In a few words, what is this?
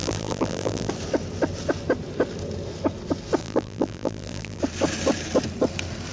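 chicken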